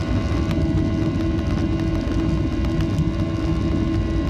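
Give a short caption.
Cabin noise of a Boeing 737-800 on takeoff: its CFM56 turbofans at takeoff thrust give a loud, steady rumble overlaid with several steady whining tones.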